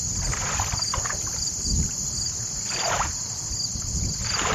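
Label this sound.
water lapping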